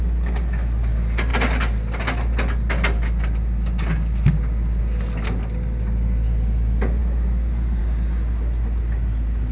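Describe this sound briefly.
Hydraulic excavator's diesel engine running steadily while its log grapple loads logs onto a truck bed.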